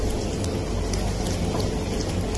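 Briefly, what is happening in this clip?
Sliced onions, garlic and ginger sizzling in hot oil in a small pan, with many scattered crackles.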